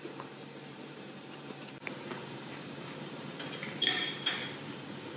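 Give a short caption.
A metal fork clinking against a ceramic plate during a meal.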